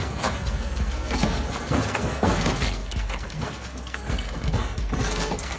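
Galion Roll-O-Matic road roller's engine running with a steady low rumble while its steel drum rolls over motorcycle exhaust pipes, crushing them with irregular metallic clanks and crunches.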